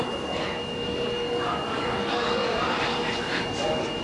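A steady high-pitched whine over a noisy background, with faint voices.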